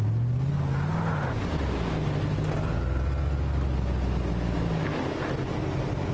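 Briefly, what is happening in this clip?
Jeep Grand Cherokee WJ's engine revving up and falling back again and again, working under load as the 4x4 crawls over deep dirt ruts.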